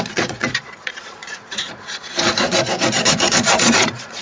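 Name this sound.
wood rasping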